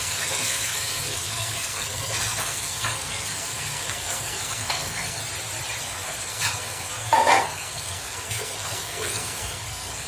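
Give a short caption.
Raw chicken pieces sizzling as they are dropped by hand into hot oil and ghee in a pot, with a few knocks of pieces landing.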